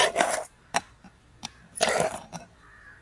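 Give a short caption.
Steel ladle scooping powdered sugar out of a steel pot and tipping it into a glass bowl.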